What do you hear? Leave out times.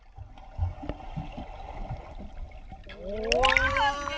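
Splashing water as a child swims through a pool toward a GoPro at the waterline.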